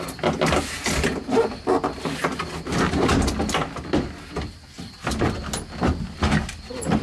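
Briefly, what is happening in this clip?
Irregular knocks, taps and scraping of a 1997 Subaru Impreza's plastic dashboard being pushed and shifted to seat it in place.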